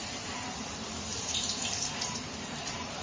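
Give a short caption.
Puri deep-frying in hot oil in a kadhai: a steady sizzle.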